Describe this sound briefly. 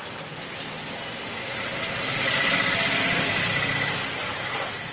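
Street traffic running, with short vehicle horn honks.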